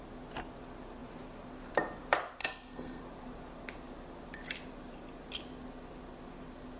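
An egg being cracked on the rim of a ceramic bowl: a few sharp taps about one and a half seconds in. Then lighter clinks of the eggshell against the bowl as the yolk is separated from the white.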